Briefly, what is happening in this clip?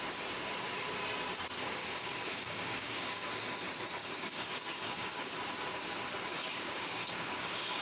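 Coloured pencil rubbing on paper in light shading strokes. A steady high cricket trill of rapid pulses carries on underneath.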